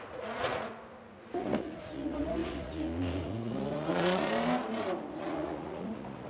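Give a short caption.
A car engine running on the circuit.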